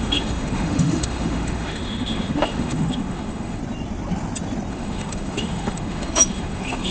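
A few scattered light clicks and taps of hand tools fitting the pickup coil nuts on a scooter engine's crankcase, over a steady low background hum.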